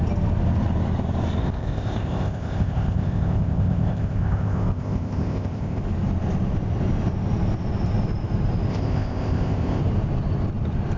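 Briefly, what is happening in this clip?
Scania V8 truck engine running under way with its side-pipe exhaust.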